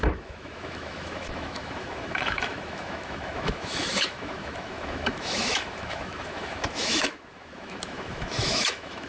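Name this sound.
handling noise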